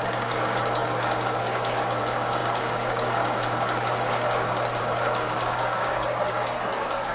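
Brown & Sharpe No. 2 surface grinder's flat-belt drive running: a steady low hum with a rapid, even light ticking as the belts turn over the pulleys.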